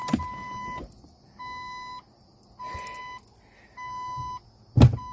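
Jeep Cherokee XJ's dashboard warning chime beeping with the key in the ignition switched on: five even, steady beeps about one a second. A loud thump about five seconds in.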